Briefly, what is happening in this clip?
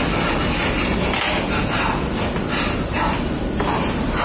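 Scattered light clicks, taps and scrapes of hands and a screwdriver working on the plastic parts and screws of a Solimo office chair during assembly.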